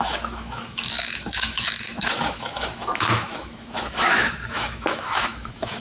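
Handling noise from a glitter EVA foam sheet being wrapped and pressed around a cardboard juice carton: scattered clicks and rubbing as the foam and carton are pushed and turned under the hands.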